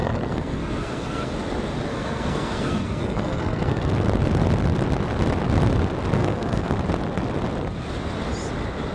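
Wind buffeting a camera microphone mounted on the outside of a moving car, over the car's road and engine noise; it swells a little louder in the middle.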